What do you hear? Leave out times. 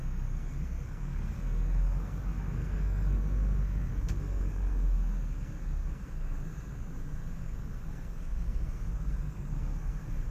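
Steady low rumble of a vehicle's engine and road noise heard from inside the vehicle.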